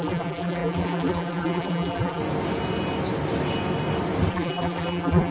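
Double-decker bus running, heard from the upper deck: a steady drone in which the electric engine-cooling fan holds one steady pitch rather than following the engine revs. Two brief knocks about a second apart near the end.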